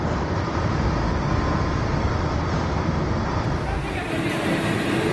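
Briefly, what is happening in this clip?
Steady roar of a glassblowing shop's gas-fired glory hole and its exhaust hoods while a gather is reheated on the blowpipe.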